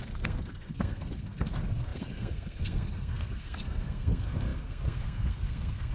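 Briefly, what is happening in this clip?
Mountain bike running fast down a rough dirt singletrack: tyres rumbling over dirt and roots and the bike rattling over bumps, under heavy wind buffeting on the camera microphone.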